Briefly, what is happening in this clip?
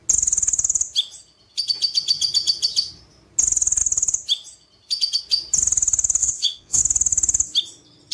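A male Van Hasselt's sunbird (kolibri ninja) singing loudly.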